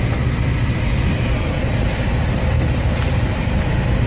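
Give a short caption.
Steady low rumble of motor vehicles, with a few faint small clicks of a cat licking and chewing a creamy treat.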